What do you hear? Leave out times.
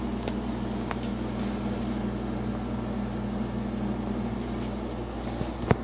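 Steady low electrical hum in a kitchen.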